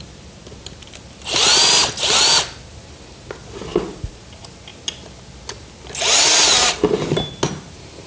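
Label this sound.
cordless drill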